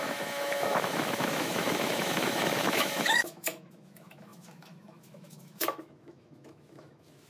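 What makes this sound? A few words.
mallet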